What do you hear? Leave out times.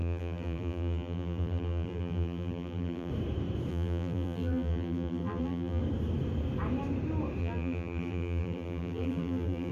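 Daegu Metro Line 1 subway car running between stations, heard from inside the car.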